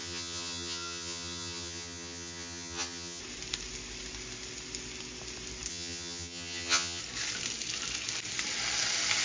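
Salmon fillets sizzling as they fry in a dry nonstick pan with no oil, cooking in their own released fat. A spatula and fork click against the pan a few times, and the sizzle grows louder near the end as the fillets are turned.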